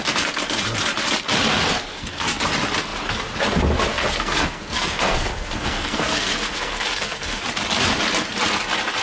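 Plastic-foil bags of potato chips crinkling and crackling as they are handled and rummaged through, a dense run of sharp crackles.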